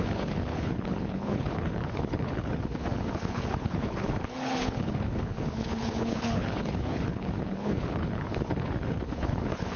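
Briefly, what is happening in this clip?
Multirotor drone's motors and propellers buzzing in flight, the pitch shifting up and down as it manoeuvres.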